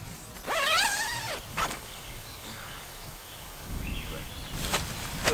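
Nylon tent door zipper being pulled open, a buzzing rasp that rises in pitch as it runs along the curved door, with short rustles and clicks of the tent fabric as people move out. A low rumble begins about three and a half seconds in.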